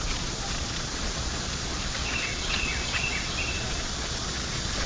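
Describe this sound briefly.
Woodland ambience: a steady high hiss, with a bird giving two short runs of quick chirps.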